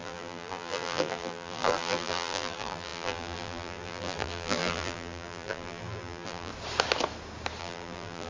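Cat pawing, scratching and pushing into a cardboard shirt box on carpet: irregular scraping, rustling and clicking of the box, in louder bursts every second or two.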